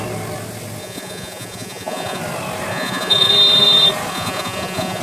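A single vehicle horn toot lasting under a second, about three seconds in, over steady background noise.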